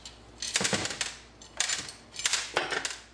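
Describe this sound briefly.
Metal parts clattering and clinking in several bursts, some with a high metallic ring, as the halves of a TH350 automatic transmission's front oil pump and hand tools are handled and set down on a workbench.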